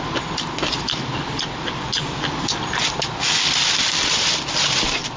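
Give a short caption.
Plastic food packaging crinkling and rustling as it is handled, with scattered light clicks and knocks.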